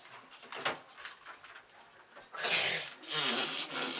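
Small splashes and light clinks of a glass and plastic toys in shallow bath water, then about two and a half seconds in a louder splash of water and a toddler's wordless babbling.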